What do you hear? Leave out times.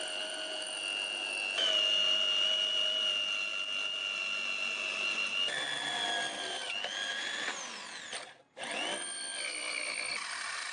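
Electric hand drill whining steadily as a twist bit drills through a flat iron bar.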